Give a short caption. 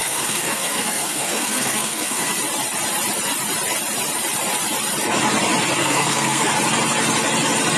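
Large sawmill band saw running, ripping a big bengkirai (Shorea laevis) timber as it feeds through on the roller carriage.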